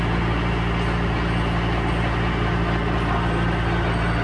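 Mahindra 4540 tractor's diesel engine running steadily with a box blade on the rear quick hitch, an even low drone.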